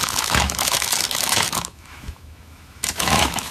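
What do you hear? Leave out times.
Cardboard toy box and plastic packaging being opened and unwrapped by hand: irregular crinkling and tearing of the plastic bag around a toy train.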